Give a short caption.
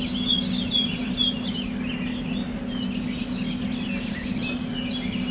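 Small birds singing, many short high chirps.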